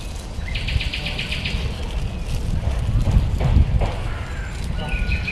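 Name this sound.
bird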